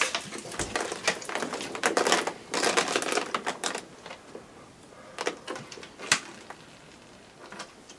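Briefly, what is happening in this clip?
Aluminium can of club soda shaken hard in the hands.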